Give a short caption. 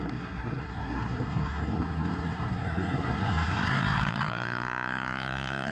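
North American T-6 Texan's nine-cylinder Pratt & Whitney R-1340 radial engine and propeller opening up to takeoff power.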